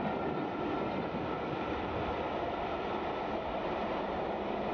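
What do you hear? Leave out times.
A steam-hauled train of passenger coaches rolling past close by at speed: a steady rail roar with wheel clatter and a faint high ring.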